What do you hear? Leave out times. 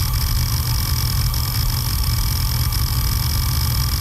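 A damaged hard disk drive with its cover off runs steadily: a rough, heavy low hum from the spinning platter and motor, with a faint steady whine above it. There are no separate clicks.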